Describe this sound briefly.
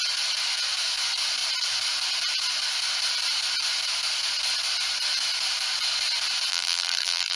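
Ghost box radio giving off steady static hiss while it sweeps, with faint ticks now and then.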